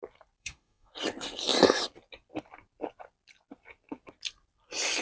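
Close-miked mouth chewing cuttlefish in spicy sambal: a run of short wet clicks and smacks, with two longer, louder noisy rushes about one and a half seconds in and again near the end.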